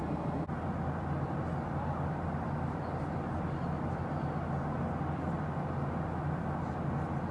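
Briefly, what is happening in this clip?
Boeing 737-700 cabin noise: the steady roar of the CFM56-7B engines and airflow, heard from a passenger seat.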